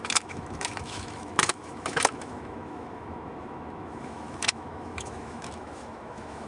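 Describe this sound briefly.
Steady road and engine noise inside a moving car's cabin.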